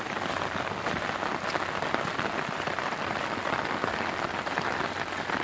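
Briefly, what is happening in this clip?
Heavy rain pouring steadily onto waterlogged ground and sheets of surface water.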